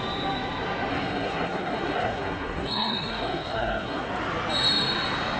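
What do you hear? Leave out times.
Echoing background of a busy wrestling tournament hall.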